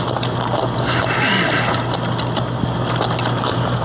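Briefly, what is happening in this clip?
Chewing a mouthful of food up close, with many short wet clicks and smacks scattered throughout, over a steady low hum.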